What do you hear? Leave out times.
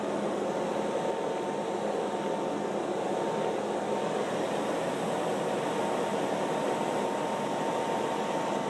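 Leaf blower running steadily at full speed, a loud rush of air with a constant whine.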